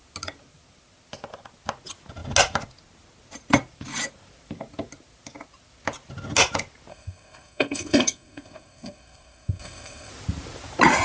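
Aluminium extrusion pieces and small jig parts handled and set down on a worktable: scattered light taps and clicks, with two sharp knocks about two and a half and six and a half seconds in, and a short clatter near the end.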